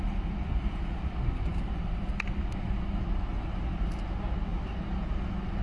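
Steady low engine drone of a vessel with rumbling noise over the water, and a brief high chirp about two and a half seconds in.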